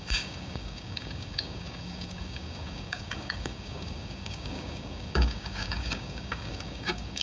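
Antique pocket watch cases handled in the fingers: one sharp metal snap just after the start as a pair case is pressed shut, then scattered light clicks and a duller knock about five seconds in.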